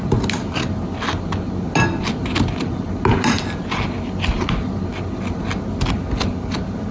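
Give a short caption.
Irregular light clicks and taps of small hard objects being handled, scattered through with uneven gaps.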